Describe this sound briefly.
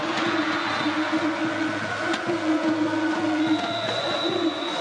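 Gymnasium crowd noise from packed stands.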